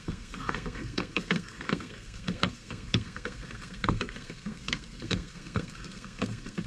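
Raindrops tapping irregularly on a wooden hunting blind, a few light ticks a second over a soft hiss of rain.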